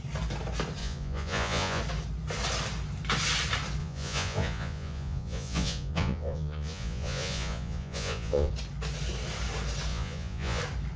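Crumpled plastic wrappers, foil and paper scraps rustling and crinkling as they are gathered up by hand off a floor, in irregular handfuls. A single sharp tap about two-thirds of the way through.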